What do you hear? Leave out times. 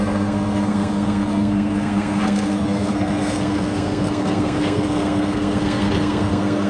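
Steelmaster SM-L20N lockseamer running with a steady hum, its single-phase 240-volt electric motor driving the forming rolls as a sheet-metal strip feeds through to be rolled into a double-seam profile.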